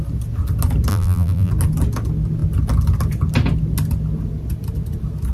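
Typing on a computer keyboard: quick, irregular key clicks, busiest in the middle and thinning out toward the end, over a faint steady low hum.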